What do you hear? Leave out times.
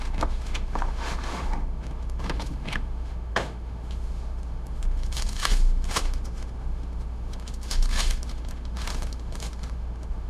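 Foil Panini Prizm basketball retail packs being torn open by hand one after another, the wrappers crinkling and crumpling in short, irregular rips throughout.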